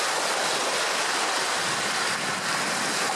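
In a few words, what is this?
waves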